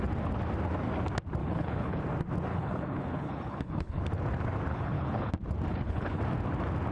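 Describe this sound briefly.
Fireworks salute.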